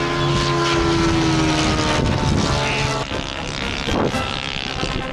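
Large-scale radio-controlled model airplane's engine and propeller droning overhead, the pitch dropping slightly as it passes, then fading about three seconds in. A couple of brief thumps follow.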